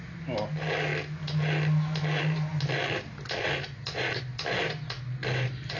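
Small hand file pushed in short forward strokes along the inner edge of a pair of steel nippers, sharpening the edge. The file rasps about twice a second in a run of about ten strokes.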